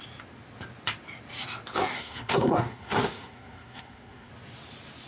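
Large sheets of scrapbook paper being handled and turned over: a few soft clicks, then a brief rustle and flap about two and a half seconds in. Faint overall.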